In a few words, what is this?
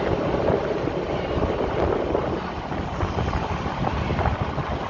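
street traffic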